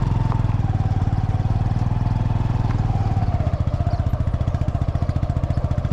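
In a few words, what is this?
engine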